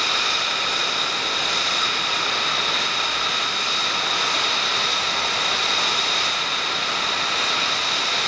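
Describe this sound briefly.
F-35A Lightning II's Pratt & Whitney F135 jet engine running steadily at idle.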